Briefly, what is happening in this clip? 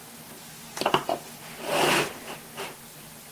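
Scattered small clicks and taps of hobby tools at a modelling bench.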